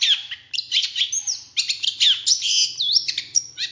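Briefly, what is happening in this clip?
Long-tailed shrike (cendet) singing a fast, varied stream of chattering high notes with short breaks.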